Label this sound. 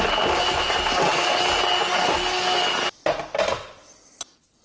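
ice cubes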